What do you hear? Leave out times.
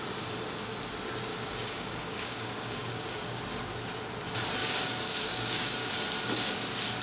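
Butter sizzling as it melts in a hot cast-iron skillet.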